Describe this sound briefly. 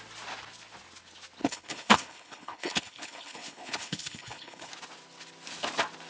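Birch log rounds knocking and thudding as they are heaved off a truck bed and dropped onto a pile of logs, about eight separate knocks spread out.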